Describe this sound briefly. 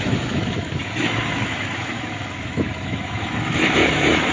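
ATV (quad bike) engine running while riding over a dirt trail, with a few brief knocks from the bumpy ground.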